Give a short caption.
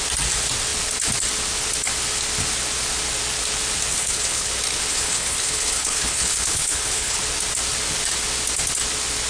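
Computer keyboard typing and mouse clicks: scattered short taps at an uneven pace over a steady faint hum.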